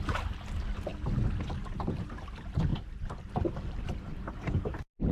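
Wind buffeting the microphone over small waves at a shoreline, with scattered light clicks and rustles from a nylon cast net being gathered in hand. The sound drops out briefly near the end and comes back with louder wind.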